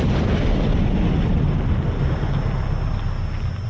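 A car passing along a snow-covered street, its low rumble easing off toward the end, with wind buffeting the microphone.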